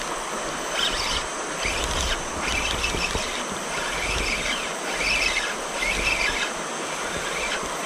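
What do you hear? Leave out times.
Jungle ambience: animal calls chirping in short, irregular bursts over a steady background hiss.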